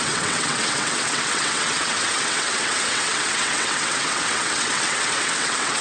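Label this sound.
rain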